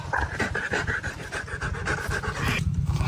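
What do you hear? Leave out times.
A dog panting rapidly, a quick run of short breaths.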